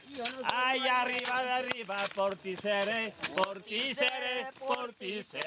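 A man singing unaccompanied, with long held, wavering notes, and a few sharp knocks here and there.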